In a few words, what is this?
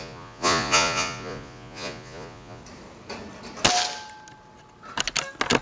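air gun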